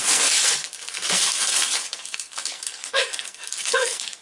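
Clear plastic packaging crinkling and rustling as a wrapped item is picked up and handled, in two spells, with two brief voice sounds near the end.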